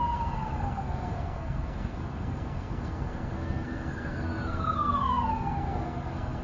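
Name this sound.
siren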